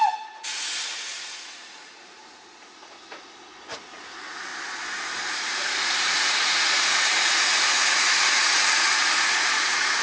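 Steam whistle of Southern Railway U class 2-6-0 No. 31806 gives one short, loud blast. Then a steady hiss of escaping steam from the locomotive's open cylinder drain cocks builds up as it moves off.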